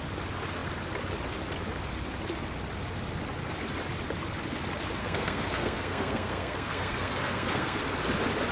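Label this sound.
wind and water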